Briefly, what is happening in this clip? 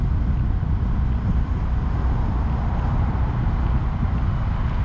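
Wind buffeting the microphone on a moving 2022 Honda Grom, with the bike's small single-cylinder engine running steadily underneath.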